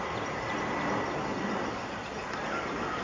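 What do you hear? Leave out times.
Airbus A320 airliner's jet engines heard at a distance on landing approach: a steady, rumbling noise.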